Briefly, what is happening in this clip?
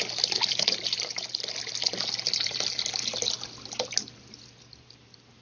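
A garden hose's thin stream pouring and splashing steadily into water in a plastic kiddie pool.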